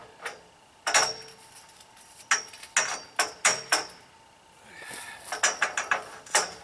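Metal tent-frame pipes clanking against each other and in their fittings as a bar is worked into place: a string of sharp metallic knocks with a ringing tone, and a short sliding scrape about five seconds in.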